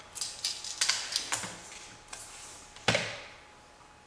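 Light clicks and taps of a tape measure and pencil being handled on a plywood board while a measurement is marked, with one sharper knock about three seconds in.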